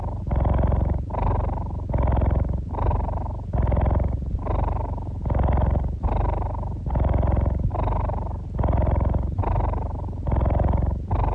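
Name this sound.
cat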